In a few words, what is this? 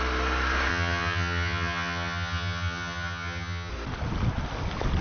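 engine idle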